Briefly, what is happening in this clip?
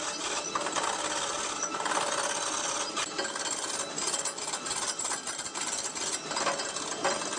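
Wood lathe turning a large wood blank while a hand-held turning tool cuts into the spinning wood: a continuous hissing scrape, broken by many irregular ticks and rattles.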